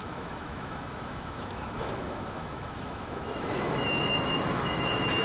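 Hudson-Bergen Light Rail car (Kinki Sharyo light rail vehicle) running: a steady rumble that grows louder about two-thirds of the way in, joined by a steady high whine and two short high-pitched wheel squeals.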